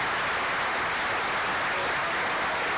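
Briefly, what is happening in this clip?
Audience applauding: dense, steady clapping from a large crowd, sustained at a constant level.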